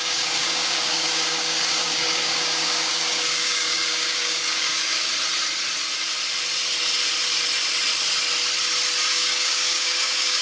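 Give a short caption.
Belt grinder grinding a steel knife blank against its abrasive belt.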